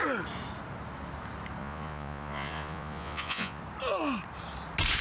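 A man's groans, falling in pitch, and a short loud bang near the end.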